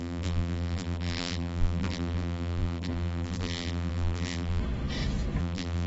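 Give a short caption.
A deck of reading cards being shuffled and handled by hand: faint scattered light clicks with a few brief soft rustles.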